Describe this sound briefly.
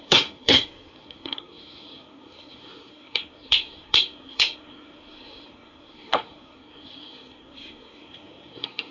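Light taps of a small hammer on metal at a knife-making bench.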